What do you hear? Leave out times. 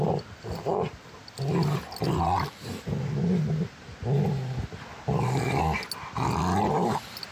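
Two Rottweilers play-fighting, growling in a run of short low growls one after another with brief gaps between them. It is play growling, not a real fight.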